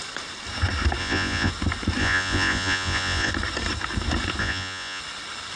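Irregular clicks, crackles and low thumps of someone moving about and handling gear on forest ground, with one sharp click about three seconds in.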